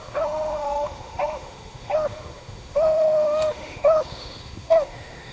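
Beagles baying on a rabbit's trail. The calls are a mix of a couple of long, drawn-out bays and several short chops, repeating every half second to a second.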